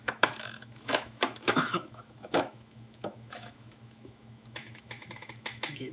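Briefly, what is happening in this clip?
Children's scissors snipping and a clear plastic toy box clicking and crackling as it is handled and cut open.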